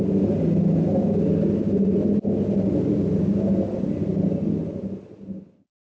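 A sine-wave sound installation playing a dense, steady drone of many low sine tones layered together. It starts suddenly, dips out briefly about two seconds in, and fades out near the end.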